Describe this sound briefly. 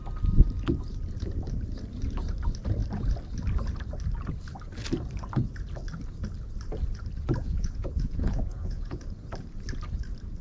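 Water lapping against a bass boat's hull with wind on the microphone, and many small irregular ticks and knocks.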